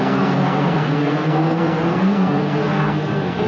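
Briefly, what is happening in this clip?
Bilcross race cars driven hard through a bend, their engines revving up and dropping back again and again with gear changes as one car follows another.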